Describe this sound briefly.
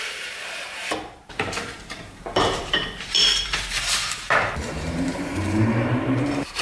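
A chisel shaving and scraping along a strip of wood in repeated strokes.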